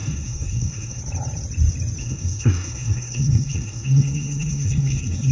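Steady, high-pitched pulsing chorus of insects, with a low rumble underneath.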